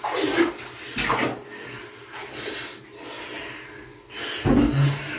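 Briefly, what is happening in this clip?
Bathwater sloshing and splashing in a foam-filled bathtub as a person shifts and settles into it. It comes in a handful of irregular surges.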